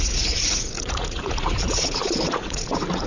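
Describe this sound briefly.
Spinning reel being cranked, a busy run of clicks, with a hooked fish splashing at the surface.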